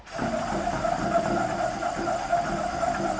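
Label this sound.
drone motors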